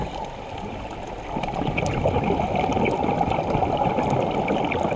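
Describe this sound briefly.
A scuba diver's regulator breathing underwater.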